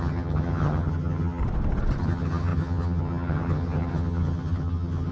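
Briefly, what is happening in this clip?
Wind rumbling on the camera microphone while a mountain bike rolls downhill, with faint rattling of the bike over rough ground.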